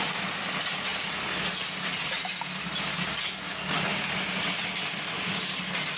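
Paper-core tube rolling machine running, with a steady low hum and sharp knocks about once a second at uneven spacing.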